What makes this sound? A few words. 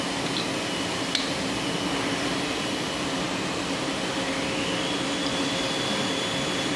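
machinery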